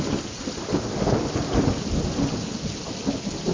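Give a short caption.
Thunderstorm with steady heavy rain and rolling thunder.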